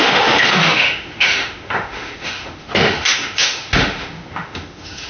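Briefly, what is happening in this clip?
Kitchen handling sounds.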